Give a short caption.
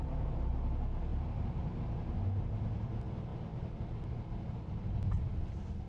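Hyundai Kona driving slowly on a paved road: a steady low engine and tyre rumble, picked up by a camera mounted on the car's hood.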